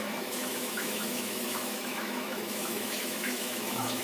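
Cold-water tap running steadily into a bathroom sink while a face is rinsed, with a few small splashes near the end.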